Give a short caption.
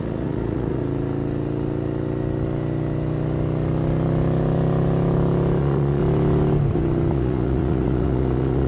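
Ducati Scrambler Nightshift's air-cooled L-twin running through a Zard Zuma Euro5 slip-on exhaust on the move.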